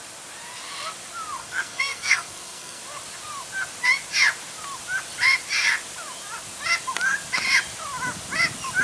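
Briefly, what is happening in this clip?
Laughing kookaburra calling. A few short sharp single notes come first.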